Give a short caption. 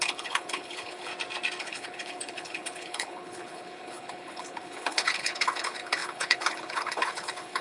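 Ratchet wrench clicking in quick runs as the bolts holding the exhaust manifold heat shield are loosened, with light metal clinks.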